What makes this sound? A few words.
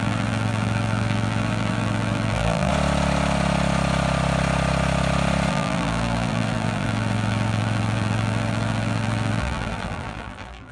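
tiller engine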